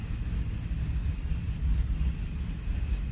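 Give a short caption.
Night insects trilling steadily: a high-pitched chirping made of rapid, evenly spaced pulses, over a constant low rumble.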